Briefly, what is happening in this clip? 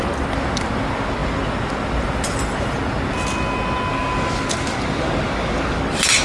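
A rifle-armed honour guard's drill on stone paving.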